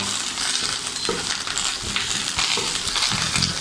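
Peanuts and curry leaves sizzling in hot oil in a nonstick pan, stirred with a spatula.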